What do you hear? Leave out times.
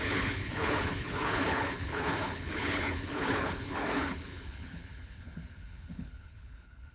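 A Munich S-Bahn electric multiple unit (DB class 423) passing over the level crossing.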